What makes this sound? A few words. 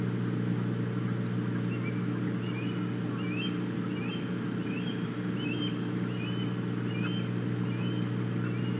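mechanical hum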